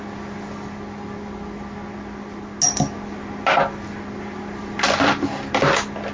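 A drinking glass set down sharply on a table, then after a pause a few knocks and clatters of a stand mixer's head and stainless steel bowl being handled and locked into place.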